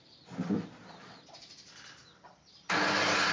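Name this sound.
table saw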